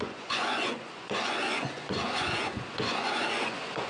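Steel card scraper cut from an old handsaw blade, pushed in short strokes across a sapele board with a dry rasping scrape: about five strokes, a little under a second apart. The edge is taking curled shavings rather than dust, the sign of a sharp, properly turned burr.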